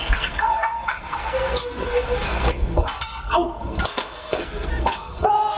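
Badminton rally: sharp racket strikes on the shuttlecock and short squeaks of shoes on the court floor, ending with a louder cry near the end as the point is won.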